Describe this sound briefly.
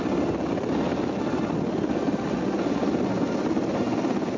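US Coast Guard MH-60 Jayhawk helicopter running with its rotors turning, a steady, loud rotor and engine noise.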